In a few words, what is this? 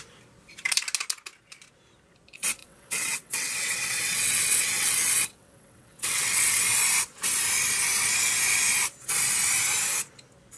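spray paint can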